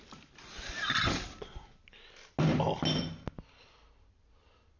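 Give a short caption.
Plastic bags crinkling and cardboard boxes rustling as pistons are unpacked from Zetor repair-kit boxes, with three sharp knocks of heavy parts being set down or bumped.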